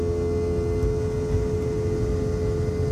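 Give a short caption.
Boeing 717 cabin with its Rolls-Royce BR715 turbofan engines running, heard from inside: a steady engine hum with one constant tone over a heavy low rumble of the airliner rolling along the ground.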